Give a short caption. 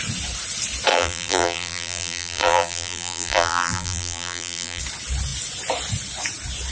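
Metal slotted spoon tapping and scraping against a nonstick frying pan while onions and tomatoes are stirred and pressed to smash the tomatoes.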